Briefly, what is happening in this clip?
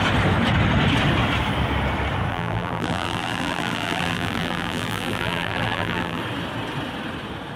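Heavy lorries passing close by on the road across a level crossing, engines running and tyres rumbling over the crossing.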